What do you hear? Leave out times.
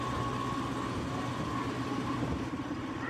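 TU-7A narrow-gauge diesel locomotive running steadily as it pulls its train slowly past at close range: a continuous engine hum.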